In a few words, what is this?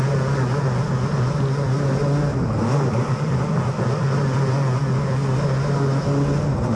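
kart engine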